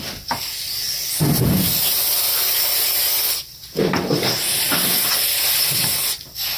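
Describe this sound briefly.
Aerosol brake parts cleaner sprayed through its straw into the passages of a Mikuni carburetor.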